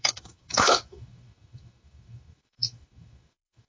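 Brief handling sounds of paper being laid and pressed down on a cutting mat: a couple of small clicks, then a short rustle just under a second in, and one faint click near the three-second mark.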